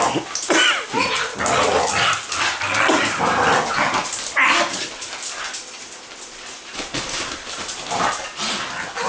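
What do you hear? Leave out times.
Several young dogs play-fighting, barking and yipping in short, irregular outbursts that overlap one another.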